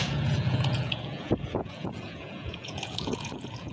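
Cooking oil poured in a thin stream into water in a pressure cooker, trickling into the liquid, with a couple of short clicks about midway.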